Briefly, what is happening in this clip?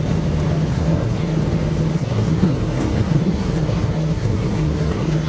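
Jet airliner cabin noise on descent: the steady drone of the engines and airflow.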